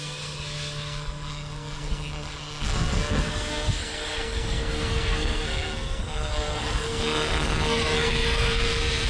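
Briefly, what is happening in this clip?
Fly Wing FW200 electric RC helicopter in flight: a steady whine of the motor and rotor, holding several even tones.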